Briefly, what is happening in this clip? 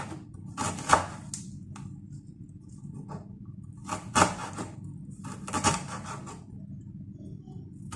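Chef's knife slicing ginger on a wooden chopping board.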